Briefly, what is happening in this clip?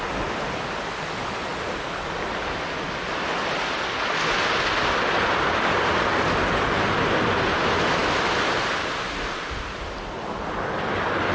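Ocean surf: waves breaking and washing up the shore.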